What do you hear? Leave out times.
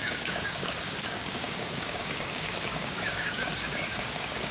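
Birds chirping over a steady rushing hiss like rain or running water.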